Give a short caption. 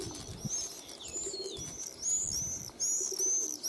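Pigeon wings flapping.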